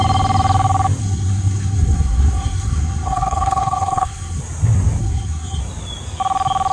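A phone ringing: three one-second rings, each two steady tones sounding together, about three seconds apart.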